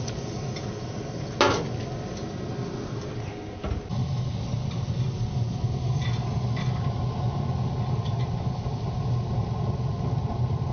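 Steady low hum of a Weber SmokeFire pellet grill running, with a single sharp click a little under one and a half seconds in.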